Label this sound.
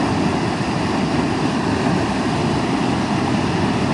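river rapids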